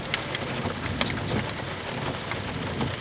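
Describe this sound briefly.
Rain tapping on a car's windshield and roof, heard from inside the cabin as a steady patter of scattered sharp drops over a low hiss.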